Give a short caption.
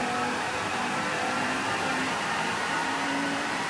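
Audi RS3 8V facelift's turbocharged 2.5-litre five-cylinder engine running hard on a chassis dyno.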